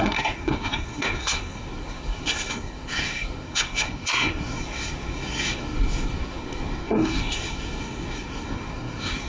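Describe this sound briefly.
3D-printed plastic rifle stock parts handled and slotted together: clicks, knocks and plastic sliding on plastic as the cheek-rest posts are pushed into the stock frame.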